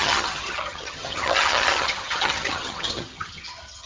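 Water sloshing and splashing as someone moves through a flooded mine passage, irregular and fading near the end.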